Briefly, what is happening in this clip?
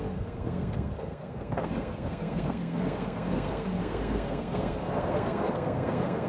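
ATV engine running steadily as it drives a rough dirt trail.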